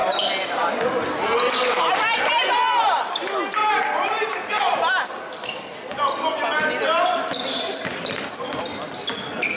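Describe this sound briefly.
Basketball being dribbled on a hardwood gym floor during play, with shouting voices from players and spectators throughout, echoing in a large hall.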